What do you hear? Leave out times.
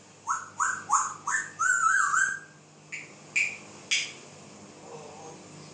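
African grey parrot whistling and calling: a long series of separate short whistles and calls, many sliding up or down in pitch, with quick runs of short repeated notes, over a steady low hum.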